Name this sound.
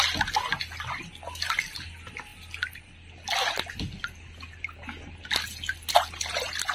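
water splashing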